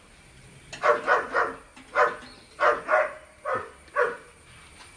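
A dog barking repeatedly: about eight short barks in quick groups of two or three.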